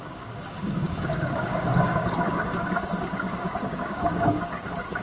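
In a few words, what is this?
scuba bubbles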